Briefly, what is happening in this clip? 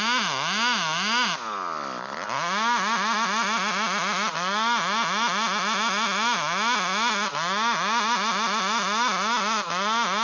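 Two-stroke chainsaw at full throttle, ripping a Borneo ironwood (ulin) log lengthwise.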